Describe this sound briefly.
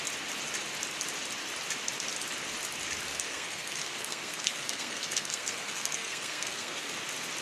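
Steady rain falling on a wet concrete drain and the grass beside it: an even hiss with many sharp, close drop hits.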